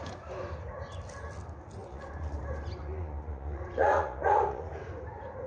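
A dog barks twice in quick succession, about four seconds in.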